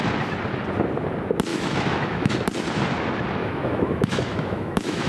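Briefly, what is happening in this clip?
Fireworks going off.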